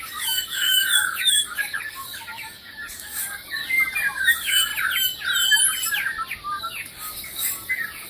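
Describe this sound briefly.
Chorus of many New Zealand bellbirds (korimako) singing together, dense overlapping chirps and short gliding notes that swell and ebb in waves.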